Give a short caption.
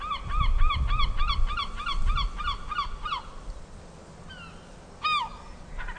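Seagulls calling.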